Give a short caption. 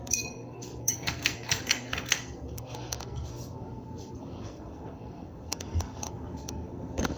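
Hampton Bay Huntington III ceiling fan running with a steady low hum.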